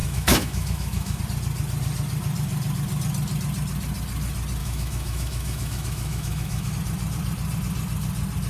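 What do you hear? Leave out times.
Volkswagen Baja Bug's air-cooled flat-four engine idling with a steady low rumble.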